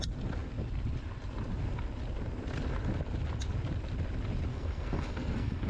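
Wind rushing over the microphone and mountain-bike tyres rumbling over a trail while riding at speed, with a few sharp clicks, one about a third of a second in and another a little under four seconds in.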